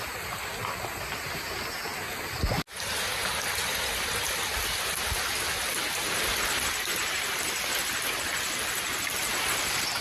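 Steady rain falling on a rooftop tent, an even hiss dotted with small drop hits. The sound cuts out briefly about two and a half seconds in, then resumes slightly louder.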